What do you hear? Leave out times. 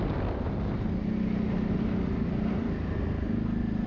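ATV engine running steadily while riding, with wind rushing on the microphone.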